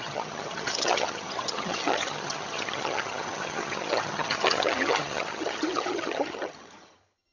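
Water lapping and splashing with small gurgles, as on a lake, fading out about six and a half seconds in.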